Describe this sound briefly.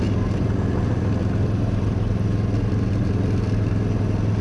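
Miniature ride-on train's motor running steadily as the train travels along its track.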